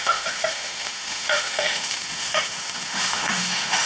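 Ground tomato paste sizzling in butter in a kadai as it is stirred, with the stirring utensil scraping and tapping the pan every second or so.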